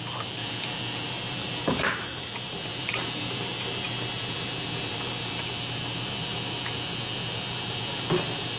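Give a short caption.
Steady electrical hum with a high whine, over which come scattered clicks and knocks of metal parts being handled as an old Hutchens air sander is taken apart by hand.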